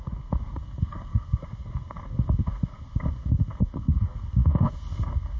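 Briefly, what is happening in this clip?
Footsteps on a dirt trail heard through a hand-held camera carried while walking: dense, irregular low thuds and knocks of steps and handling.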